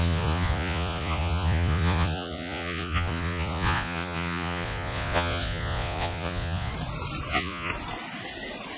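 Light rain patter with scattered single drips ticking, over soft rubbing and rustling of rope being pulled tight and knotted around a log. A low rumbling noise in the first two seconds or so stops abruptly.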